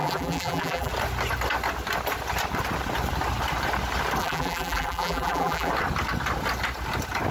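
Fishing boat's engine idling with a steady low hum, under scattered sharp clicks and knocks.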